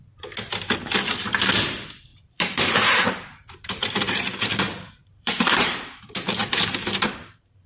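Hard plastic ink cartridges being handled, clicking and rattling in about five short runs of quick clicks.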